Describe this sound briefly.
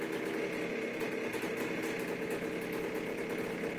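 1981 Yamaha YZ250's single-cylinder two-stroke engine idling steadily on a freshly rebuilt top end, with the choke off.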